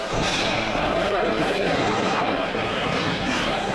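Busy gym ambience: indistinct voices of other people in a large weight room over a steady background hum, with no close speech and no single loud event.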